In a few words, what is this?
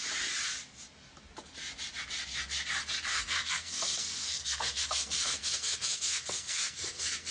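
scrub brush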